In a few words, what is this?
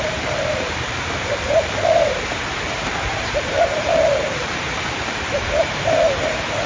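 dove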